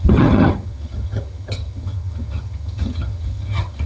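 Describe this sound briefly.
Stopper being twisted off a glass gin bottle: a run of faint clicks and scrapes.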